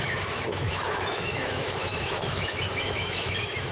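Asian elephant browsing in undergrowth: scattered rustles and crackles of leaves and twigs, with faint bird chirps.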